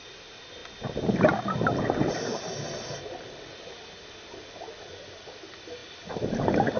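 Scuba diver breathing through a regulator: two rushes of exhaled bubbles, each lasting about two seconds, the second coming about five seconds after the first.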